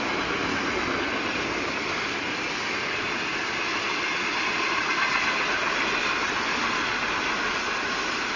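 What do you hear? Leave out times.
A freight train passing, led by Pacific National NR- and AN-class diesel-electric locomotives.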